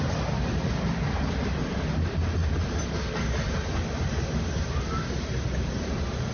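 Freight train cars rolling past, a steady low rumble with wheel clatter and a few louder knocks about two seconds in, heard from inside a car.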